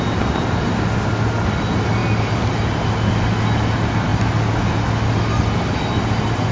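Diesel engines of CSX freight locomotives pulling an intermodal train across a river bridge, a steady low hum, mixed with a steady wash of highway traffic.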